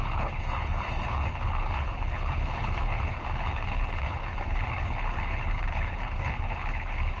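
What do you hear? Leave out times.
B-Mod dirt track race car's engine idling steadily with the car standing still, heard from inside the cockpit.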